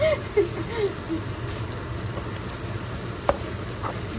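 Fried rice sizzling in a nonstick pan as it is stirred and turned with a wooden spatula, with one sharp tap about three and a half seconds in.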